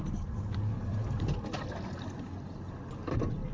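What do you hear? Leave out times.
Noise aboard a fishing boat at sea: wind buffeting the microphone over a low rumble, broken by about four sharp knocks.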